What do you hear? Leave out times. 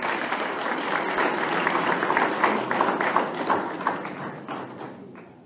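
Audience applauding.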